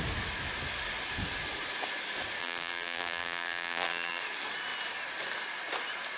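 Steady outdoor hiss, with wind rumbling on the microphone for the first second or two, and a few soft clicks of footsteps on the rock ledge.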